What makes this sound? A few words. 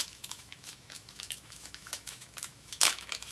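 card pack wrapper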